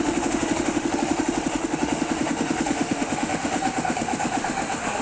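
8 hp single-cylinder diesel engine of an irrigation water pump set running at idle, a steady rapid beat, while the pump is being primed with water.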